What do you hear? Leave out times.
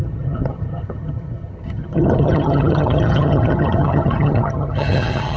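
Scuba diver breathing through a regulator underwater.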